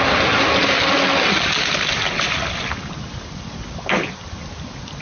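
Pro Boat Blackjack 24 electric RC catamaran's motor whining at a steady pitch, cutting off about one and a half seconds in, with water hissing and washing from its wake. A short sharp burst of sound about four seconds in.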